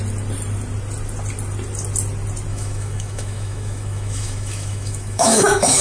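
Lemon squeezed by hand over a pot of rice and vegetables, its juice dripping faintly into the cooking water over a steady low hum; a loud, brief noise breaks in near the end.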